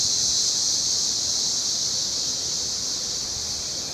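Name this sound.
howler monkey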